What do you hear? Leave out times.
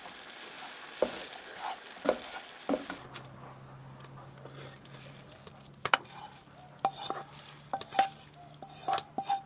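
Grated beetroot and garlic sizzling in a non-stick frying pan as a wooden spoon stirs it, with knocks of the spoon against the pan.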